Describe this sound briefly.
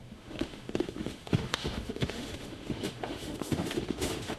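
Feet scuffing and stamping on gym mats as two men grapple in a clinch, with irregular short thumps and shuffles.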